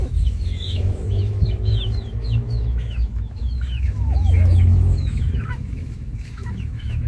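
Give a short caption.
Young chickens peeping and clucking as they peck at feed, many short high cheeps following one another throughout.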